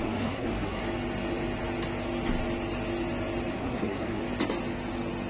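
Steady hum of a rolled-ice-cream cold-plate machine, with metal spatulas scraping and tapping ice cream across the frozen plate; a sharp knock of metal on the plate about four and a half seconds in.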